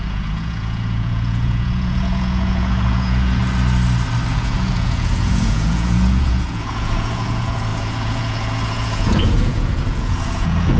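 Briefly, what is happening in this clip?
Heavy diesel engines of a triple road-train truck and a tractor labouring under load as they pull a loaded chaser bin out of soft dirt where it has sunk.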